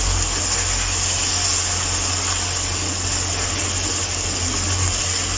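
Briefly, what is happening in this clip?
Chicken jalfrezi sizzling steadily in a nonstick wok while it is stirred with a silicone spatula, with a steady low hum underneath.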